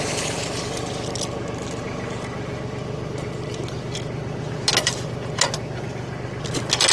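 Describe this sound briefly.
Truck engine running steadily at idle.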